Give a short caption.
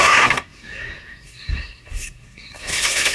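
Leftover coolant sloshing and pouring out of an old car radiator as it is lifted and tipped, in three bursts.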